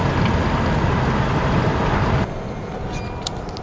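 Steady low rumbling noise of a moving escalator, cutting off suddenly about two and a half seconds in to a quieter background with a few faint clicks.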